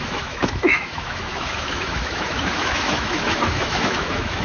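Seawater washing and trickling among the jetty's boulders, a steady splashing.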